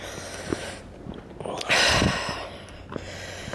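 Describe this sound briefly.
A walker's breathing close to the microphone.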